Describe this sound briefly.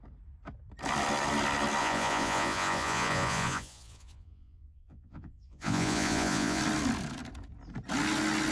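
Cordless electric ratchet driving screws into the fuse box cover.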